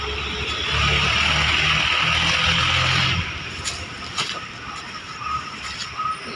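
A motor vehicle's engine running close by, louder for about two seconds before dropping away suddenly, over a low steady hum. A few faint clicks follow.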